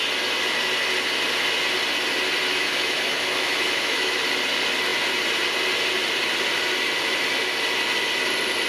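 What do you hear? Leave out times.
Drill press running steadily with a 4.5 mm cobalt bit cutting out old threaded screws in a cast carburettor body: an even motor whine with one constant tone.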